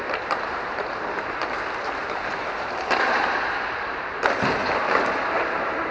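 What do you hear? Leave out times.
Inline hockey play in an echoing rink: a steady background hiss of skating and play, broken by a few sharp cracks of stick and puck that ring on in the hall.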